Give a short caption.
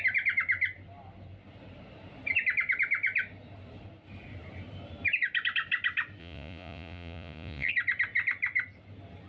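Yellow-vented bulbul (trucukan) calling.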